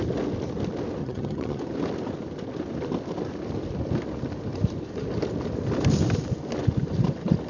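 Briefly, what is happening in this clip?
Wind buffeting the microphone as a low, uneven rumble.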